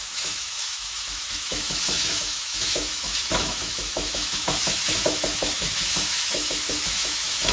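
Turkey mince sizzling in a little oil in a frying pan, with a wooden spatula scraping and knocking against the pan as it breaks up and stirs the browning mince. From about two seconds in the spatula strokes come quick and close together.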